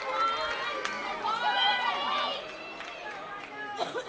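Ballpark ambience at a baseball game: several distant voices of players and spectators calling and chattering over each other, faint against the open-air background.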